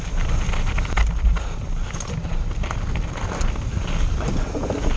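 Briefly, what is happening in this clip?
Mountain bike descending a rough forest trail at speed, heard from a bike-mounted camera: wind rushing over the microphone with a heavy rumble, and a continuous rattle of frequent knocks and clatters as the bike runs over roots, rocks and boardwalk planks.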